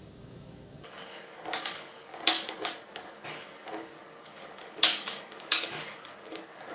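Steel twist drill bits clinking and clicking as they are picked from a pile and dropped one at a time into holes drilled in a plywood storage block, with two louder clinks among a string of lighter ones.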